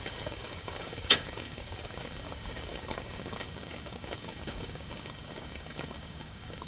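Water heating to a boil on a camp cook stove: a steady bubbling hiss with scattered faint ticks, and one sharp tap about a second in.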